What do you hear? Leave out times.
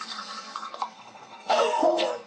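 Toothbrush scrubbing teeth faintly.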